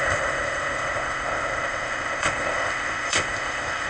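Detent clicks of a Tektronix 2230 oscilloscope's channel 1 VOLTS/DIV rotary switch being turned a step at a time: a click at the very start, another about two and a half seconds in and a third about a second later. A faint steady whine runs underneath.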